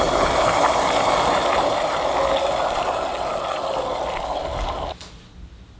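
Steady bubbling, gurgling noise of liquid that cuts off suddenly about five seconds in.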